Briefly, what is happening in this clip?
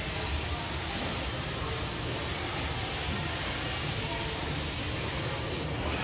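Prima Platino 1530 4 kW laser cutting machine running: a steady hiss over a low hum and rumble.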